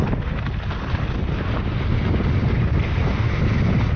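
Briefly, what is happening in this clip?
Wind buffeting the microphone of a helmet-mounted camera on a mountain-bike descent, growing louder as the bike picks up speed.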